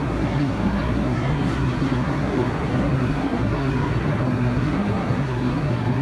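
New York City subway train running just after its doors have closed: a steady rumble with a low, even hum.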